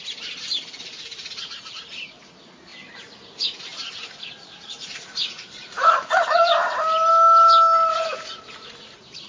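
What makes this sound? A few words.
rooster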